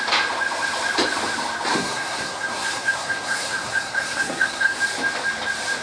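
A steady, faint high-pitched whine runs throughout, with a few light taps early and then soft, regular rubbing strokes of a sponge wiping a blackboard in the second half.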